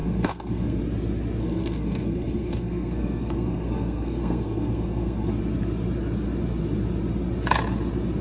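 US presidential dollar coins clicking and clinking as they are handled, with a sharp click about half a second in, a few more around two to three seconds, and another near the end, over a steady low hum.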